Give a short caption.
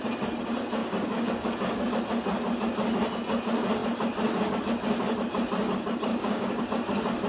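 Metal lathe running while a spinning thread tap hobs teeth into a free-turning gear blank: a steady metal-cutting noise with a light, regular ticking.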